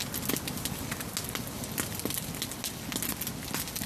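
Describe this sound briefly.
Wood campfire crackling.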